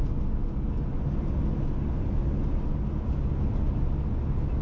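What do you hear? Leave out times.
Steady low rumble of a car's engine and tyres on asphalt, heard from inside the cabin while cruising at an even speed.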